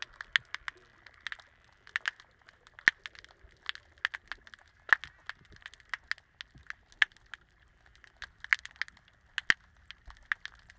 Bayfront Park, Longboat Key, Florida, USA - Bayfront Park
Underwater hydrophone recording of pistol shrimp and soniferous fish off dock in Bayfront Park.